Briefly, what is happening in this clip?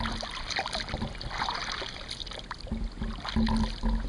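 Paddling an Advanced Elements AdvancedFrame kayak.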